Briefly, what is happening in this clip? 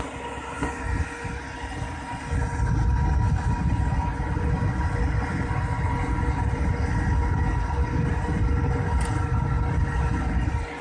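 A sharp click as the home-built 5.1 MOSFET amplifier is switched on.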